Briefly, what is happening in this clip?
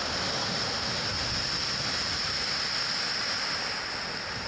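Small waves breaking and washing up a pebble beach.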